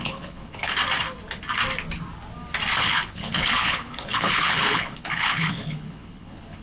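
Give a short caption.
Handling noise from a toy RC rock crawler and its plastic transmitter being moved and set down on a table: scattered quiet clicks, rattles and scrapes in short bursts.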